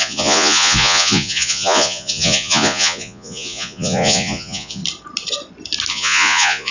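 Pencil writing on paper in a notebook: irregular scratchy strokes.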